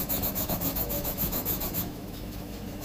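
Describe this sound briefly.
Pencil graphite scratching on drawing paper in rapid back-and-forth shading strokes, faint and continuous with a couple of brief pauses.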